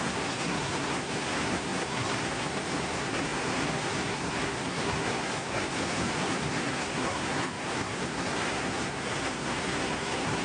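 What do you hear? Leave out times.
Waterfall: water plunging over rock ledges into a churning pool, a loud, steady rushing noise.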